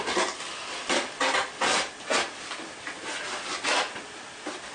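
Craft knife cutting and scraping through corrugated cardboard: a string of short, sharp rasping strokes at irregular intervals, the loudest about four seconds in.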